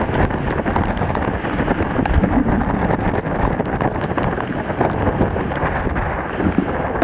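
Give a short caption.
Typhoon wind buffeting the microphone in a steady, loud rush, with heavy rain and scattered sharp taps of raindrops striking the camera.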